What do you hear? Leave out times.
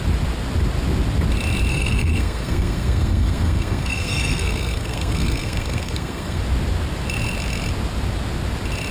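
Fly reel's click drag buzzing in about ten short bursts as line runs through it while a hooked fish is fought on a fly rod, over a steady low rumble of wind on the microphone.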